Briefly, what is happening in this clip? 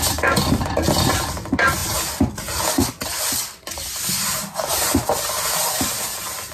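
Wooden spatula stirring sesame seeds as they toast in a shallow metal pan: a steady rustling scrape of seeds against the metal, with frequent small clicks.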